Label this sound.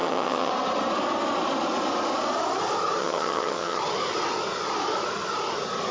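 propane torch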